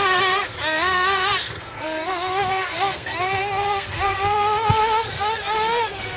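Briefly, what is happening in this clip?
GS Racing Storm Evo nitro RC car's 3.5 cc two-stroke glow engine, running on 16% nitro fuel, revving up and down over and over as it is driven.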